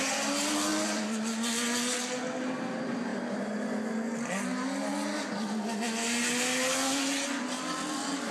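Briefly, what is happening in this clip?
Grand-Am race cars, a Daytona Prototype and GT cars, accelerating hard out of pit lane one after another, their engines revving up through the gears in repeated rising runs with upshifts between them.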